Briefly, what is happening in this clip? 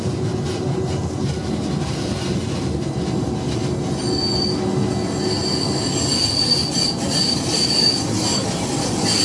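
Budapest Ganz tram running on its rails, heard from inside.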